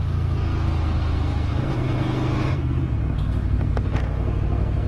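Superbike engine running steadily as the bike rides along, its note shifting about two seconds in. A single sharp click comes near four seconds.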